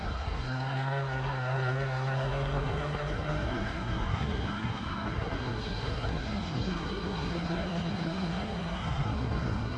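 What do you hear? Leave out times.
Racing kart engine at full racing load through a lap.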